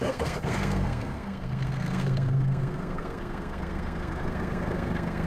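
Yamaha V MAX SHO 150 four-stroke outboard starting on the key: it catches at once, runs up briefly about one and a half seconds in, then settles to a steady, pretty quiet idle.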